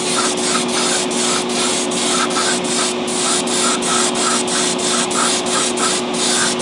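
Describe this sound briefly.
Hobby paint booth running: a steady hiss of moving air over a low motor hum.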